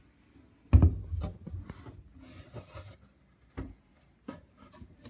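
IKEA particleboard shoe cabinet being lifted and shifted: a heavy thud about a second in, then wood rubbing and scraping, and two lighter knocks later on.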